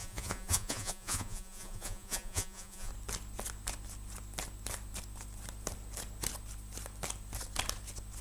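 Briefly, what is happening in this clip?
A deck of oracle cards being shuffled by hand.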